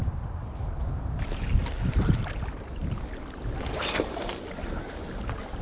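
Wind buffeting the microphone with small waves sloshing against breakwater rocks. There are two low bumps about two seconds in and a brief washing splash near the middle.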